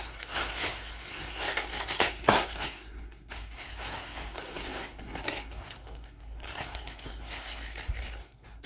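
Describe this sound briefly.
Bubble-plastic packaging crinkling and rustling as it is handled and pulled off a board, with a few sharp crackles along the way.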